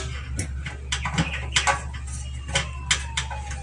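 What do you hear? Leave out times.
Light metal clinks and knocks, a dozen or so sharp taps at irregular intervals, as a portable butane stove's burner head and burner tube are handled and pressed into place in the stove's sheet-metal body.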